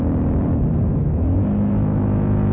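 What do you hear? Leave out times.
Harley-Davidson Sportster 883 Iron's air-cooled V-twin, breathing through Cobra slip-on exhausts, running steadily under way at road speed.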